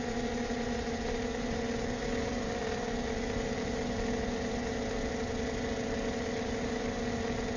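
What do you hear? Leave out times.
DJI hexacopter's electric motors and propellers whirring in flight, heard from the onboard camera: a steady multi-toned whine over a noisy rush.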